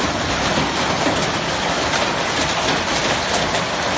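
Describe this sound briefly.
Heavy hailstorm: hail and rain pelting down in a dense, steady clatter.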